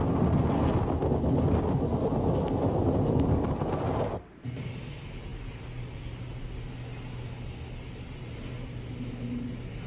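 Hurricane-force wind buffeting the microphone in a loud, rushing roar with driving rain. About four and a half seconds in it cuts to a quieter, steadier storm wind with a faint low hum underneath.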